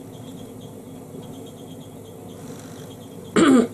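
A woman clearing her throat, a short loud burst near the end after a few seconds of quiet.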